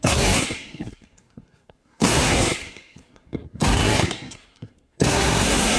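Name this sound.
air hammer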